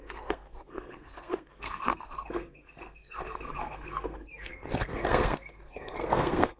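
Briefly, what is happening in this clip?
A block of frosty ice being bitten and chewed: repeated crisp crunches and crackles.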